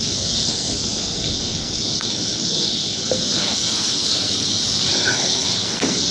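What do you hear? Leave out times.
Steady high-pitched insect chorus.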